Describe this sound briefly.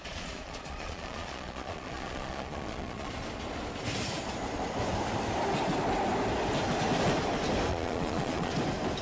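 Vintage New York City subway museum train pulling into a station, its wheels clattering over rail joints and switches. It grows louder as the cars pass close.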